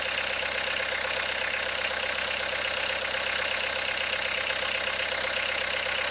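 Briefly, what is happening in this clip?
Peugeot 405 turbo-diesel engine idling steadily.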